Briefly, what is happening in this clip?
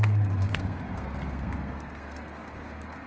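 Dog walking on a leash.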